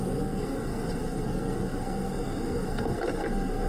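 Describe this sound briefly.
Car engine and road noise heard from inside the cabin.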